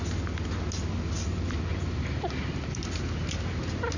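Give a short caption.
Brown hens pecking at pancake scraps on the ground, beaks tapping in scattered short ticks.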